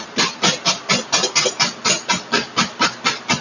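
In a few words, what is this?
paintbrush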